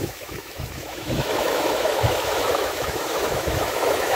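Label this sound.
waves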